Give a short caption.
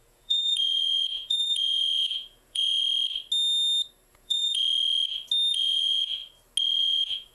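EST Genesis horn strobe sounding the temporal-3 evacuation pattern: three short horn blasts and a pause, repeating, because a pull station has put the fire alarm panel into alarm. Shorter, higher beeps sound between the blasts.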